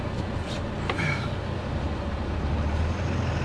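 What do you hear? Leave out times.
A vehicle engine runs steadily under a steady high-pitched buzz.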